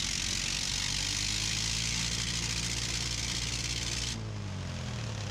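Suzuki KingQuad 750 ATV's single-cylinder engine held at full throttle with its wheels spinning free in a mud rut, so they reach top speed without the quad moving, with a hiss of mud spraying from the tyres. About four seconds in, the spray noise cuts off and the revs fall away.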